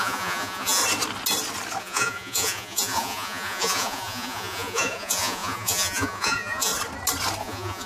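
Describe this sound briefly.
Chicken pieces being stirred into sizzling spice paste in oil in a pan: a steady sizzle with irregular scrapes and clinks of the spatula against the pan, several of them ringing briefly.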